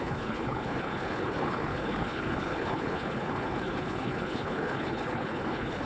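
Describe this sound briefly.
Jet noise from a Boeing 777-300ER's GE90-115B engines at takeoff thrust, a steady loud rush through the takeoff run and climb-out.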